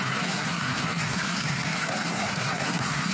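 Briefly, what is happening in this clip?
Stand-up comedy audience laughing and applauding after a punchline: a steady wash of crowd noise.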